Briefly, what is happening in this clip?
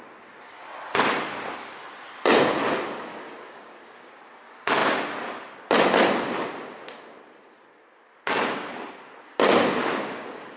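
Shogun Crown Jewels 16-shot fireworks cake firing its aerial shots in turn.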